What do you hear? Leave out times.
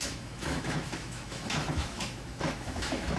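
Repeated knocks, clunks and rattles of a person squeezing into an emptied refrigerator, with the fridge door being pulled shut.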